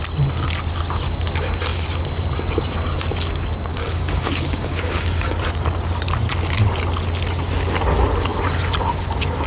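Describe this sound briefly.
Eating at the table: chewing and mouth noises with frequent short, sharp clicks of utensils on dishes.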